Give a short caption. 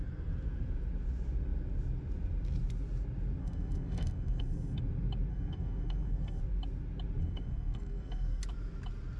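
Steady road and engine rumble heard inside a moving car's cabin.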